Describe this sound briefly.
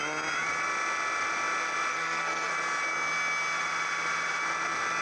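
Airflow rushing over a radio-controlled model plane in flight, heard from a camera on its nose.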